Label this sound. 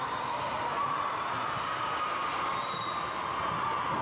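volleyball game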